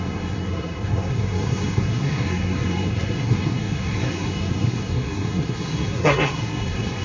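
Steady car engine and road noise heard from inside a moving car, with one short car-horn toot about six seconds in and a brief high chirp near the end.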